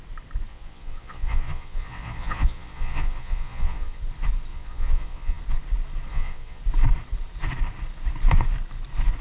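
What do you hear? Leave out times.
Low, uneven rumble of wind and handling noise on a body-worn camera's microphone.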